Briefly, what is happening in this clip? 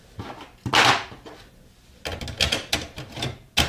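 Epson 222 ink cartridges being pushed into the print-head carriage of an Epson WorkForce inkjet printer: several groups of sharp plastic clicks and knocks as each cartridge is seated.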